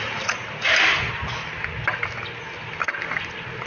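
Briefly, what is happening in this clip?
Pipe wrench gripping and turning a galvanized steel pipe fitting: repeated sharp metal clicks and clinks.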